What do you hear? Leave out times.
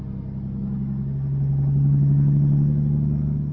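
Kenworth W900 semi truck's straight-piped diesel engine pulling a heavy load up through the gears: three long pulls, each ending in a drop in revs at a shift, with a turbo whistle rising and falling over each.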